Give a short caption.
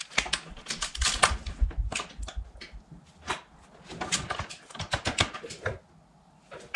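Irregular clicks, knocks and rustles of tools and parts being handled on a motorcycle's front sprocket.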